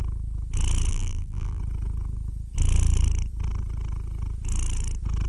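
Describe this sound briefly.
A sleeping domestic cat purring continuously.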